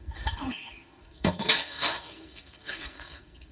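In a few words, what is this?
cooking bowl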